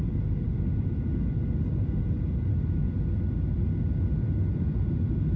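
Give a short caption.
Steady in-cabin roar of a Boeing 737-800 on approach with flaps extended: deep engine and airflow rumble from its CFM56-7B turbofans, with faint steady whining tones above it.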